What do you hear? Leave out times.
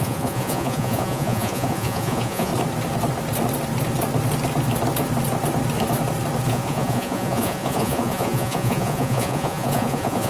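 2023 DeMarini CF composite fastpitch softball bat turning between the rollers of a hand-operated bat rolling machine, being broken in under pressure. A steady low rumble from the rollers with continual fine crackling and clicking.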